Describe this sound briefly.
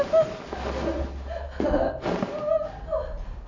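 A frightened woman gasping and whimpering, short breathy panicked breaths broken by high whimpers.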